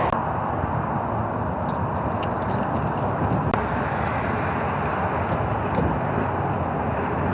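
Steady open-air background noise, with a few faint metallic clicks as lug nuts are spun off a jacked-up car wheel by hand.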